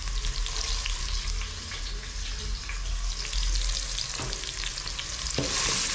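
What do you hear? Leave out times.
Chopped red onions frying in sunflower oil in a stainless steel bowl, sizzling steadily while stirred with a wooden spoon, with small clicks of the spoon.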